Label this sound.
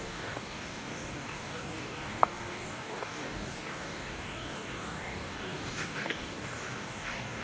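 birds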